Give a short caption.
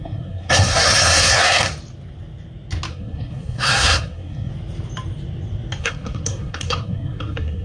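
Cordless drill/driver driving screws into the Xbox Series X's metal chassis.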